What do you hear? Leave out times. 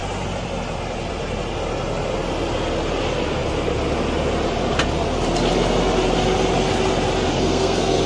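New Holland TD590 tractor's diesel engine working under load while ploughing uphill.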